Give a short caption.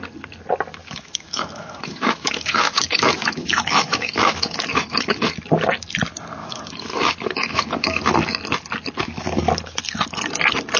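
Close-miked chewing and wet mouth sounds of a man eating pork-neck steak and curry rice, with a wooden spoon scraping and clinking in the bowl.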